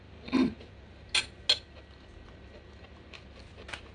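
A brief smack about half a second in, then a metal fork and spoon clinking sharply twice against a ceramic plate as they are set down, followed by a few fainter light clicks.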